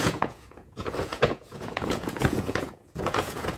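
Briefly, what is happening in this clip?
Plastic zip-top bag crinkling and rustling as it is handled and opened, in irregular bursts.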